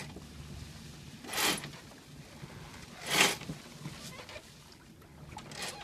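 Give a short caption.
A small cruising sailboat, a BayCruiser 26, under way: water washing along the hull in six short surges.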